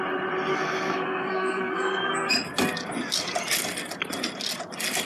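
Level crossing warning alarm sounding a steady tone that cuts off about two and a half seconds in, followed by a run of light rattling clicks.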